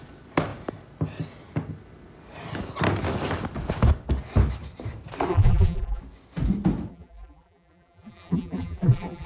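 Handling noise of a handheld phone being carried and moved about: rustling and scattered knocks and thumps.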